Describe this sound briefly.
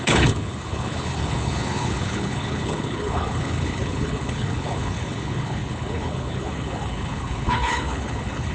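Truck engine idling steadily, heard from inside the cab.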